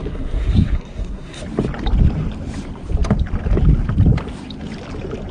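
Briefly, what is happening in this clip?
Water slapping irregularly against a fishing boat's hull in uneven low surges, with a few brief sharper knocks.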